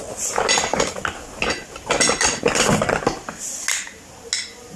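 Plastic makeup compacts and eyeshadow palettes clattering against one another as a hand rummages through a makeup bag, with irregular sharp clicks and rattles and one louder snap about four seconds in as a compact is handled.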